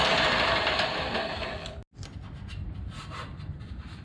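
A handheld power driver running for about two seconds, its pitch sagging slightly as it spins off the fasteners holding the casters to the steel lift frame. It cuts off abruptly, and quieter clicks and rubbing of hands and parts on the metal frame follow.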